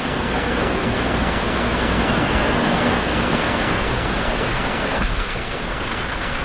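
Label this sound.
fish tank water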